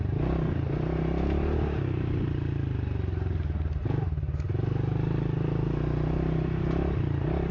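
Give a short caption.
Dirt bike engine running while being ridden, its pitch rising and falling as the throttle is worked.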